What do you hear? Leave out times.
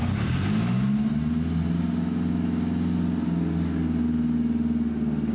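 Propane engine of a 1991 Mitsubishi 5,000 lb LP forklift running as the truck is driven about, its pitch rising and falling as the engine revs up and eases off several times. A few short knocks and clatters come through along the way.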